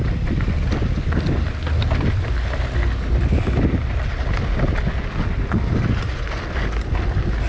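Wind buffeting an action camera's microphone during a mountain-bike ride, as a steady low rumble, with frequent small rattles and knocks from the bike and trail.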